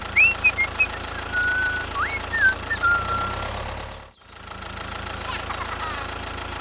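Tractor engine running steadily at idle, with a brief drop-out about four seconds in. Faint high chirps sound over it in the first half.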